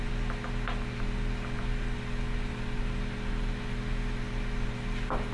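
Steady low electrical hum and hiss of room tone, with a few faint light clicks from a small plastic plug and string being handled: one about half a second in and a few near the end.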